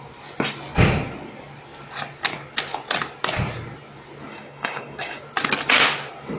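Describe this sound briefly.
Tarot cards being handled and drawn from the deck: a run of irregular sharp clicks and taps.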